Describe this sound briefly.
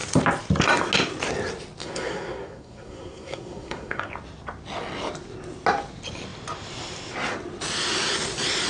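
Masking tape being pulled, pressed and rubbed down on a wooden block.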